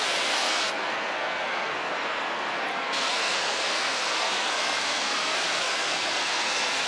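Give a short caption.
Waterfall swollen with brown floodwater pouring down stepped rock, a steady loud rushing of water.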